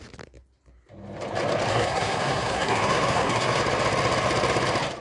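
Pfaff Variomatic 6085 sewing machine sewing its K stretch stitch. It starts about a second in, runs steadily at speed for about four seconds and stops just before the end.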